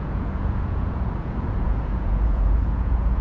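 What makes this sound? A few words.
spray gun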